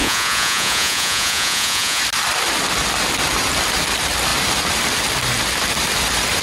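Steady rain falling in woodland: an even patter of drops.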